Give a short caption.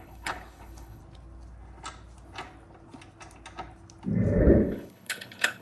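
Hand ratchet with an extension clicking as it turns a docking-point bolt into a motorcycle's rear fender strut.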